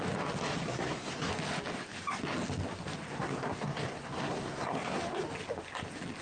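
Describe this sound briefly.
Two-week-old barbet puppies nursing: irregular wet suckling clicks and smacks, with a few small squeaks and the shuffle of pups on the bedding.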